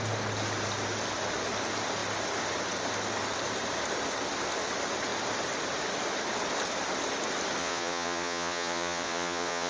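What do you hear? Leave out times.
Shallow mountain stream rushing steadily over a stony bed, water breaking over cobbles in small riffles.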